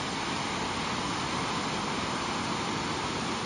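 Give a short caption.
TS-11 Iskra jet trainer's single turbojet engine running on a ground engine test.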